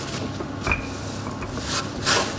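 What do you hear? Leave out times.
Plastic sheeting rustling and crinkling in short bursts as it is pressed and folded over a slab of dough, over a steady low hum.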